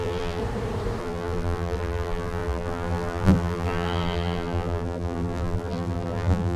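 Honey bees buzzing in a steady hum from a large colony swarming over comb and an open hive box. A light knock sounds about three seconds in and a smaller one near the end.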